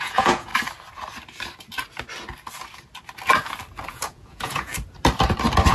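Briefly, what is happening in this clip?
Cardboard album box and its paper contents being handled and opened: rustling and scraping of card.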